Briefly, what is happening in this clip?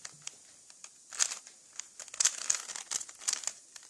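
Plastic clicking and clacking of a stickerless 3x3 Rubik's cube as its layers are turned by hand, in irregular flurries of quick turns with short pauses between them.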